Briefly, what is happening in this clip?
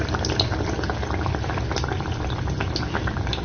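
Batter-coated eggplant slice (baingan pakora) deep-frying in hot oil in a steel kadai: a steady sizzle with dense crackling pops.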